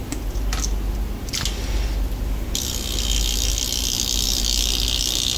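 A few light handling clicks as a handmade fishing lure is worked in the hands. Then, about three seconds in, a steady high hiss starts abruptly as the lure sits in a bucket of water and stirs it.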